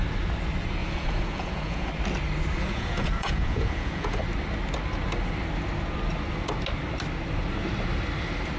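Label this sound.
wire handling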